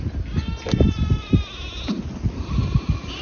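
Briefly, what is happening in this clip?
White Dorper ewes bleating several times in drawn-out, wavering calls. Under them is the steady patter of many hooves trotting on dry dirt.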